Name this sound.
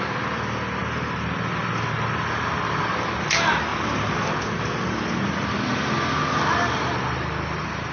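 cable reel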